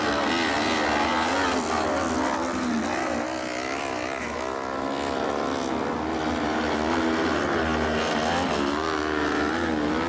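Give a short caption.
Several 500 cc kart cross buggies racing, their engines revving up and down continuously, the pitches overlapping and rising and falling.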